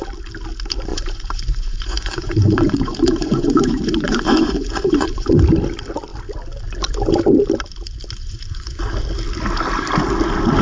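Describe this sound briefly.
Muffled gurgling and bubbling of water picked up by a camera held underwater, with scattered short knocks and clicks.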